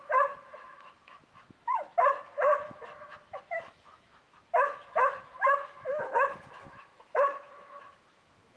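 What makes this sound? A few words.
dog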